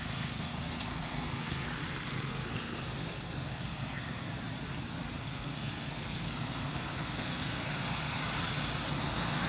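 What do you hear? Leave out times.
Motor vehicle engine noise.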